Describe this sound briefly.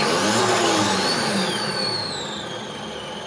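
Motor-driven test rig for a 3D-printed ABS clutch running under load, with a loud, high squeal from the belt and clutch drive.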